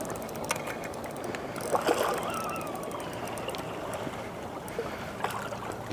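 Shallow seawater lapping and splashing against rocks at the water's edge, with a few light splashes and faint clicks.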